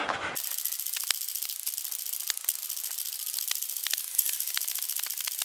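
Handheld camera jostling while its holder runs: quick, irregular clicking and rattling over a steady high hiss, which takes over abruptly about half a second in.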